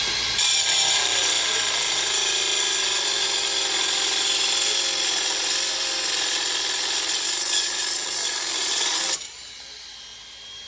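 Cordless cold-cut metal saw cutting through a 1-inch steel bar. A steady, loud cutting noise with a high whine starts about half a second in and stops abruptly near the end.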